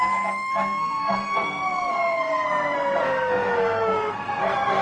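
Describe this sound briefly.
Several emergency vehicle sirens from passing fire trucks and a police vehicle wail at once, their pitches rising and falling out of step with each other.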